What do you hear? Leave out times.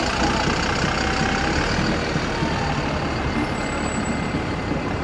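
Manchester Metrolink M5000 tram wheels squealing on a tight street curve: a high steady squeal that comes and goes with several sharp knocks.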